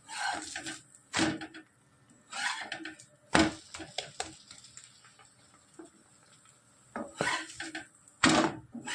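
Spatula scraping and knocking against a dosa tawa in about six short bursts, as a cooked egg dosa is loosened and lifted off the griddle.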